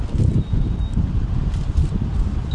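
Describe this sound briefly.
Wind buffeting the camera microphone, an irregular low rumble that goes on throughout, with a few faint short high beeps in between.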